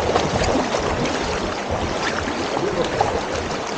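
Shallow river water flowing and splashing around people wading in it, a steady rush with a few small splashes, with faint distant voices.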